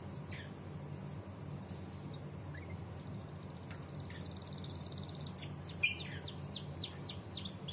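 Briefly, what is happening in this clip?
Domestic canary singing.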